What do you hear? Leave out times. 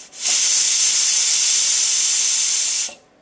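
Mini pressure cooker venting steam: a faint hiss builds.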